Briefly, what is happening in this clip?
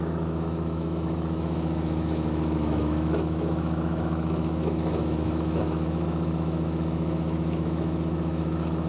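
John Deere 1025R compact tractor's three-cylinder diesel running steadily, driving a rear PTO flail mower through standing dry corn stalks.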